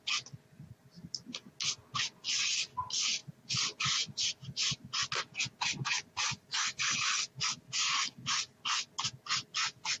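Paintbrush stroking chalk paint onto a faux pumpkin: quick, scratchy brush strokes, about three a second, after a short lull near the start.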